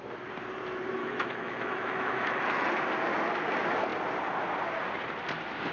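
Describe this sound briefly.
A car running by: steady engine and road noise.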